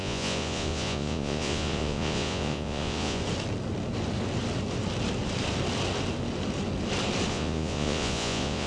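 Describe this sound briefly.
Strong storm wind and hard driving rain battering the microphone.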